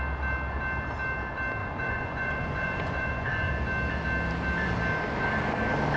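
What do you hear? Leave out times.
Railroad crossing warning bell ringing steadily over the rumble of rail traffic.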